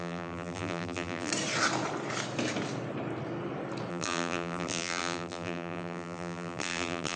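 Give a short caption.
Spoon stirring fish curry in a metal kadhai, clinking against the pan a few times over the low bubbling of the simmering gravy.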